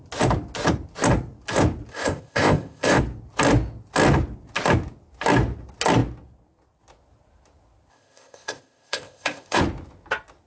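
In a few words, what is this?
hammer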